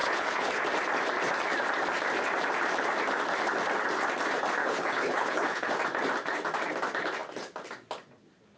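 Audience applauding, a dense steady clapping that dies away about seven and a half seconds in.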